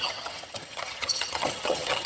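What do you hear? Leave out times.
Futsal being played on a wooden gym floor: the ball being kicked and bouncing with sharp knocks throughout, sneakers squeaking in short high chirps, and players calling out now and then.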